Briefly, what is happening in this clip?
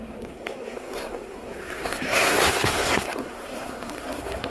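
Honeybees buzzing as a faint steady hum.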